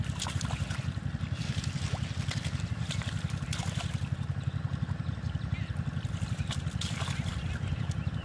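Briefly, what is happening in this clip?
Hands splashing and water trickling as catfish are grabbed and lifted out of shallow, muddy water, over the steady low drone of a small engine running.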